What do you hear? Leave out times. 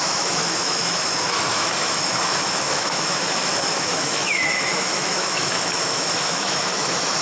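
Steady, high-pitched chorus of insects.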